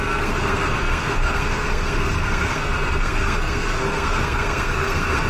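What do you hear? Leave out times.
Motorcycle riding steadily along a dirt road: engine running with wind and tyre noise, heard from a camera mounted on the rider's helmet.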